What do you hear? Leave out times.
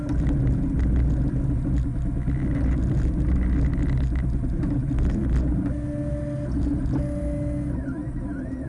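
3D printer running a print, its stepper motors whining in short steady tones that jump from pitch to pitch over a steady low hum.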